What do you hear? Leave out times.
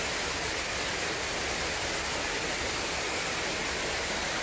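Steady rushing of a shallow river running over rocks.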